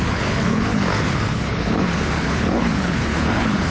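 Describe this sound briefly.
Several dirt bike engines idling and being blipped at a starting gate, their pitches wavering up and down.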